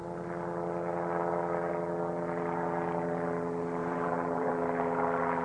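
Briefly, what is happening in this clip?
Twin-engine BK117 helicopter approaching, its rotor and engine drone growing steadily louder.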